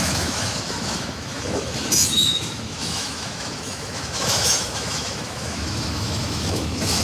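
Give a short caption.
BNSF intermodal freight train's double-stack well cars rolling past close by: a steady, loud rumble of steel wheels on rail.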